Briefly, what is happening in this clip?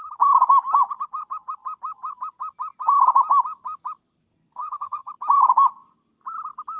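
Zebra dove (perkutut) cooing.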